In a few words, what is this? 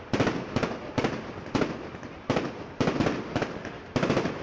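fireworks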